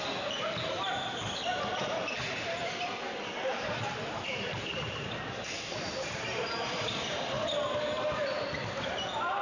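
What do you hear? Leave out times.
Basketballs bouncing on a hardwood gym floor during a game, with players and spectators talking and calling out, echoing through a large gym.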